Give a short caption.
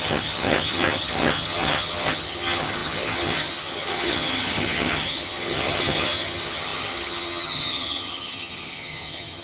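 Angle grinder with a hoof-trimming disc grinding down a cow's hoof: a loud whine whose pitch dips and recovers again and again as the disc bites into the horn.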